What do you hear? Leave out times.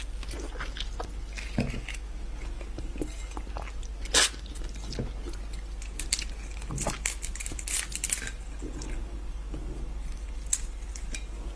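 Shell of a large raw red prawn being pulled apart and peeled by hand: irregular wet crackles and sharp little snaps of shell, with soft squishing, in small clusters. A low steady hum runs underneath.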